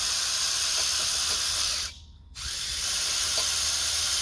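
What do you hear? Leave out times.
Cordless drill spinning a K-Brands multi-purpose auger bit into hard, dry dirt, the bit barely going any deeper.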